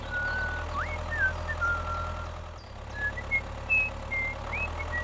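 Tractor engine idling with a steady low rumble, with short high whistled chirps, some sliding up, scattered over it.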